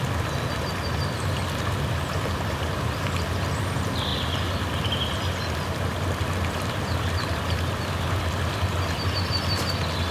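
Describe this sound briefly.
Steady rushing of a flowing river, with short high chirps now and then and a few faint clicks.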